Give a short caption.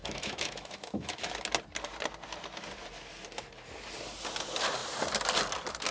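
Crinkling and crackling as a sheet of Hydroturf foam decking with adhesive backing is laid into a plastic boat floor and pressed down by hand.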